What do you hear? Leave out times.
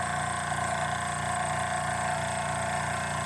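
Hill EC-3000 high-pressure air compressor running under load with a steady pumping rhythm as it fills a carbon fibre air tank toward 250 bar.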